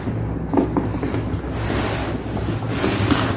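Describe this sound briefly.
Cardboard box being handled: cardboard rubbing and sliding under the hands, with a few soft knocks.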